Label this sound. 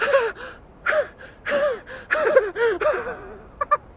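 man gasping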